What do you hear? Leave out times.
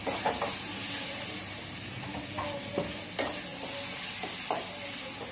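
Onion-spice masala sizzling in a wide metal pan as chopped tomatoes are added and stirred in with a steel spoon, which scrapes and clinks against the pan several times.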